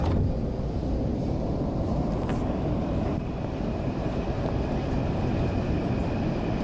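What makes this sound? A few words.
train door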